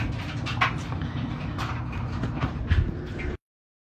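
Front-loading laundry machine running: a steady low hum with a few scattered knocks. The sound cuts out abruptly about three and a half seconds in.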